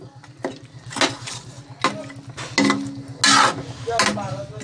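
Metal spatula scraping and clanking against a metal wok while braised pork hocks in their sauce are stirred, about six sharp knocks under a second apart, over a low steady hum.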